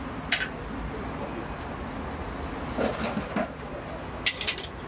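Long metal tandoor tools clinking and scraping as baked samsa are lifted out of a clay tandoor onto a metal tray: a sharp clink about half a second in and a quick run of clinks near the end, over a steady background din.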